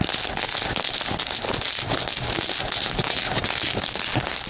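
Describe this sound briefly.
Blocks of gym chalk crushed by hand, a dense unbroken run of crunches and crackles played at double speed.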